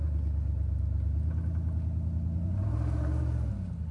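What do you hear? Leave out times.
Off-road vehicle engine running at low revs, its pitch rising and falling with the throttle.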